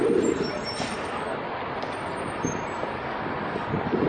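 City road traffic passing through an intersection: a steady noise of engines and tyres, louder for the first half second.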